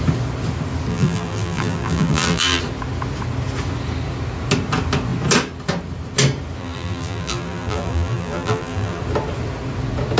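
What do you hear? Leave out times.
Screwdriver working the back-panel screws of a CD player's sheet-metal case: scattered sharp metal clicks and small knocks.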